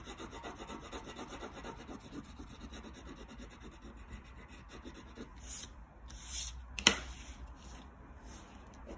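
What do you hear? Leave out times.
Wax crayon rubbing back and forth on paper, coloring lightly in quick strokes.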